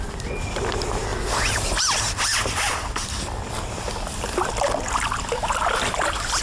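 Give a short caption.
Water splashing and handling noises at a pond's edge over a steady low wind rumble on the microphone.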